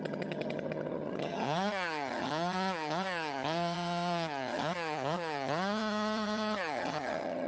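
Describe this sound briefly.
Chainsaw running at full speed and cutting wood.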